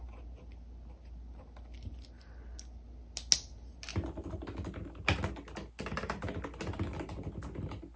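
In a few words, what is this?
keyboard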